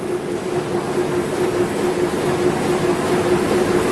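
Offset printing press running: a steady mechanical hum and rumble with one constant tone in it.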